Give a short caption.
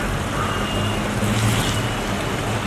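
Large cast iron pan of tomato sauce with eggs simmering.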